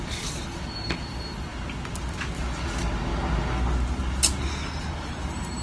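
Mostly quiet room with a few soft taps and clicks of tarot cards being handled and set down on a wooden table. The clearest tap comes a little past four seconds in.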